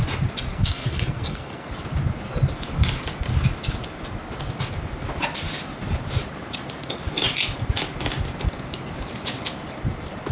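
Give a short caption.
Crab shells being cracked and crunched by hand and between the teeth while eating, with chewing and sucking: an irregular run of clicks and crackles.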